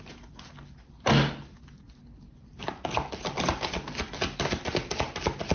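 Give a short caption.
Tarot deck shuffled by hand.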